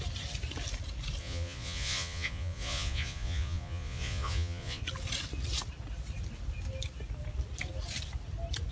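Irregular rustling, crackling and snapping of leaves, stems and dry leaf litter as fruit clusters are pulled from a low forest plant, over a steady low rumble.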